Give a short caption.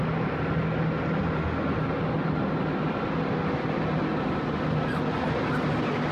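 Road traffic inside a road tunnel.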